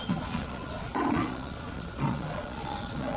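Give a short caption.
Kitchen clatter.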